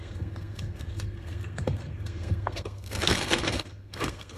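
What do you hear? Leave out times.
A plastic bag crinkling as blueberries are tipped out of it into a bowl of batter.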